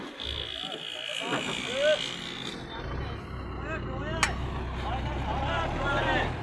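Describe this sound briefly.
A tractor's diesel engine runs with a steady low drone.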